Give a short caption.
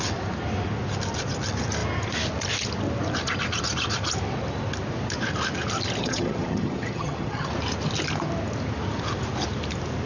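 A wet fish being rubbed back and forth on a rough stone grinding slab (sil) to strip off its scales: bursts of quick, scratchy strokes with short pauses between them.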